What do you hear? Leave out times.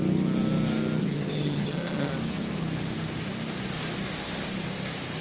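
Heavy rain pouring steadily onto a flooded street.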